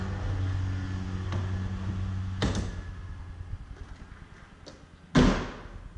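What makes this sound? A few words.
car door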